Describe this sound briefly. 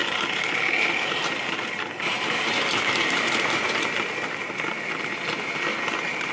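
OO gauge model train running on the layout's track: the locomotive's electric motor whines steadily while the wheels rattle over the rails.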